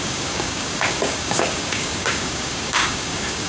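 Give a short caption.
A spoon clicking and tapping against a metal loaf pan as sweet potato filling is scooped out: a dozen or so light, irregular clicks.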